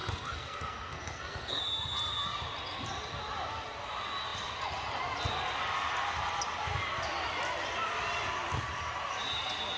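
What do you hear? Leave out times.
Indoor volleyball rally sounds in a large gym hall: a volleyball struck and bouncing on the court now and then, a few short high squeaks, over steady chatter and calls from players and spectators.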